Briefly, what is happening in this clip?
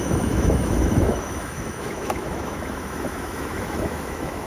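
Wind buffeting the microphone on a moving motor scooter, with the scooter's engine running underneath.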